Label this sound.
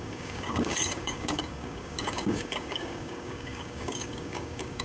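snap ring pliers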